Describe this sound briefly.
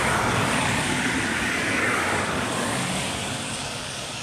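Vehicle noise.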